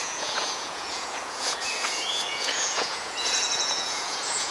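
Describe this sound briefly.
Several songbirds singing at once, a continuous mix of overlapping chirps, trills and whistled phrases, over a steady background hiss.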